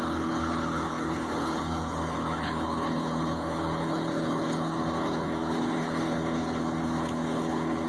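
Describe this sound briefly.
Outboard motor running steadily under way, with water and wind rushing past the small open boat.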